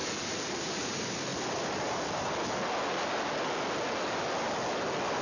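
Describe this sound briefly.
Loud, steady rush of freefall wind blasting across a skydiver's helmet-mounted camera microphone.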